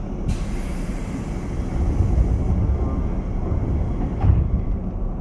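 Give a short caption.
JR West 201 series electric train heard from inside its motor car.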